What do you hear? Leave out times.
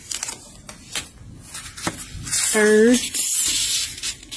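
Tarot card being handled and slid off the top of a deck: a few light clicks.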